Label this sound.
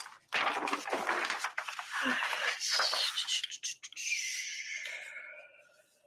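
brayer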